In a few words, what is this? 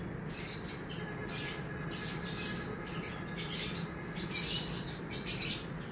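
birds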